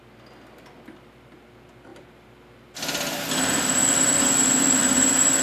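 A few faint light taps, then a South Bend SB1001 metal lathe starts up suddenly a little past halfway and runs steadily, turning a round bar with the cutting tool, with a thin high-pitched whine over the machining noise.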